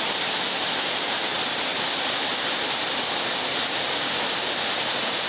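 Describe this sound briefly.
Heavy rain falling steadily, an even hiss with no letup.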